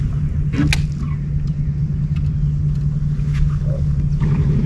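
Steady low motor hum from the bass boat, with a single sharp click about a second in.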